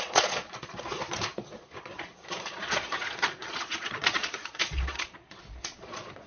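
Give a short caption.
Paper packaging being ripped open and crumpled, a run of crackling tears and rustles.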